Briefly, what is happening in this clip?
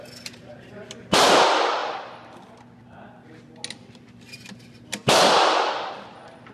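Gunshots on an indoor shooting range.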